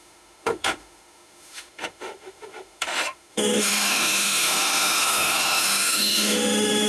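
Small bench-mounted power tool with a spiral cutting bit running and cutting wood, a steady loud whine with rushing noise that falls in pitch and dies away as the motor winds down near the end. Before it, a couple of sharp clicks and light taps from handling a small clamped wooden part.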